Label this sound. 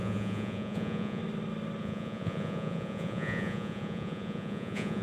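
engine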